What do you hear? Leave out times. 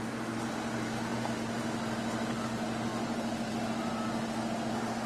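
A small electric centrifugal blower fan running with a steady hum over background shop noise.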